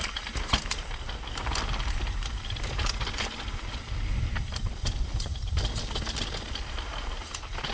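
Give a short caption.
Downhill mountain bike descending a rough dirt and rock trail: tyres crunching over stones and the bike rattling and clattering over bumps, with a constant low wind rumble on the camera microphone.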